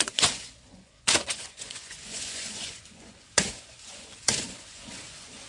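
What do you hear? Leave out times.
A blade chopping sugarcane.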